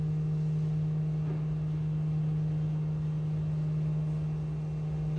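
Steady loud machinery hum of a hydraulic truck dumper raising a loaded wood chip trailer high into the air while sawdust pours out of it.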